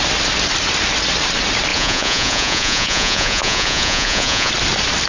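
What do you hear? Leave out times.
Steady rain falling on leaves and a wet path.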